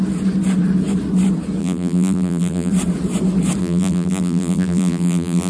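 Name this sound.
footsteps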